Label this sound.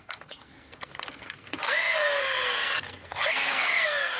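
power drill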